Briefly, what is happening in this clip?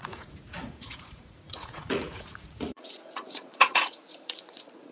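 A ladle tossing shredded cabbage and halved small white eggplants in fish-sauce dressing in a stainless steel bowl, with irregular clinks and scrapes against the metal bowl.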